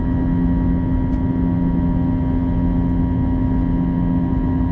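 Airbus A321-211's CFM56 jet engines heard from inside the cabin in the climb just after takeoff: a loud, steady hum made of a low tone with several higher steady tones over a constant rush of air.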